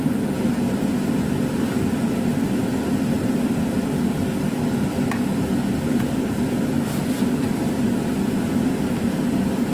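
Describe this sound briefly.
Kitchen knife cutting a sticky brown-sugar rice cake (kue keranjang) in a plastic tub and on a cutting board, with a few scattered clicks and taps of the blade. A steady low background hum is the loudest thing throughout.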